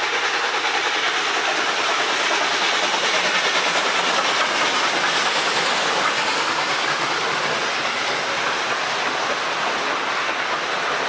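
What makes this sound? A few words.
steam train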